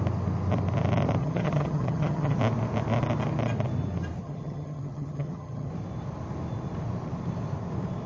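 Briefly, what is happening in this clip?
Road traffic heard from a moving vehicle: a steady low rumble of engines and tyres.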